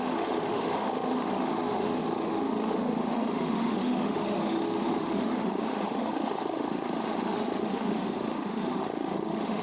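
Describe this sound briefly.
A helicopter comes in, sets down on the helipad and keeps running on the ground, its engine and rotor making a steady, loud noise throughout.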